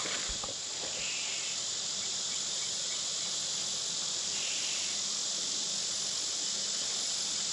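Steady, high-pitched insect chorus droning without a break, with a brief rustle at the start.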